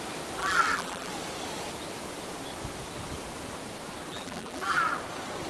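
A crow caws twice, one short call about a second in and another about four seconds later, over a steady outdoor background hiss.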